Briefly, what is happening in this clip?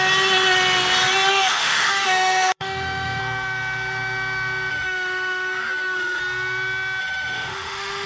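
Ridgid compact trim router running at a steady high whine while flush-trimming the edge of new plywood laminated to a boat transom.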